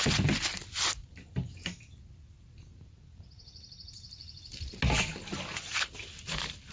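Footsteps crunching on dry fallen leaves and grass, a few scattered steps with a quieter pause in the middle and the loudest crunch about five seconds in.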